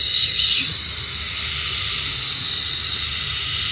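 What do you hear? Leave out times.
Liquefied gas hissing steadily out of a gas torch's nozzle into a steel dry cylinder liner, chilling the liner so it can be press-fitted into the engine block.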